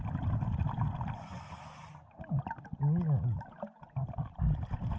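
Scuba diver breathing underwater through a regulator: a hissing inhalation from the demand valve about one and a half seconds in, between rumbling, gurgling bursts of exhaled bubbles. A short warbling tone that rises and falls comes about three seconds in.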